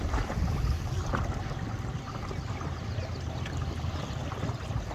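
Wind buffeting the microphone, a steady low rumble that eases a little after about two seconds.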